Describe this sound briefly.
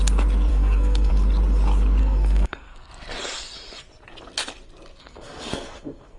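Close-miked eating sounds.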